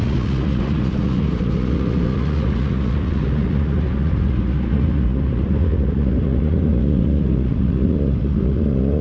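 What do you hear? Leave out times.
Sport motorcycle engines running at low speed over a steady low rumble, the pitch rising and falling a few times with short blips of throttle.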